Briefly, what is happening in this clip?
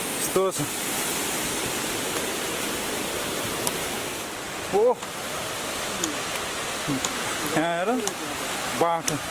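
Steady rushing of a swollen mountain stream in spate, with a few short voice calls over it.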